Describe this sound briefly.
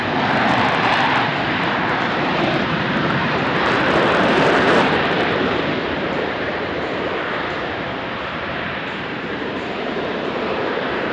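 McDonnell Douglas AV-8B Harrier II's Rolls-Royce Pegasus turbofan running at high thrust as the jet hovers on its downward-vectored nozzles.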